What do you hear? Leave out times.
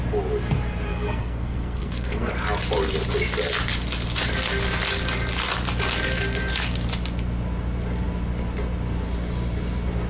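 Clear plastic wrapper on a stack of trading cards being handled, crinkled and torn open.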